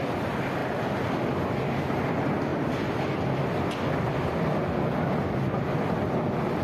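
Heavy rain and strong storm wind, a loud steady rush of noise.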